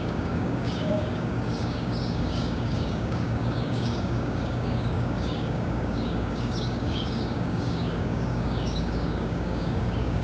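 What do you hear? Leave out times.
Horses' hooves on the soft sand footing of an indoor arena as several ridden horses walk and trot past, over a steady low hum.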